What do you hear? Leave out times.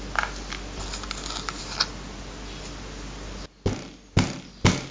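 Light scattered patter of almond flakes dropped onto cake batter.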